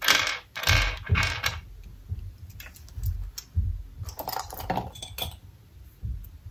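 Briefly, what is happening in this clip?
Small plastic building bricks clicking and clattering as pieces are handled and pressed together.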